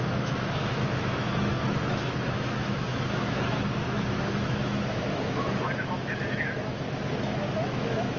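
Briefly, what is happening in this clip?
Steady low hum of fire-service engines and pumps running at a fire scene, with firefighters' voices in the background.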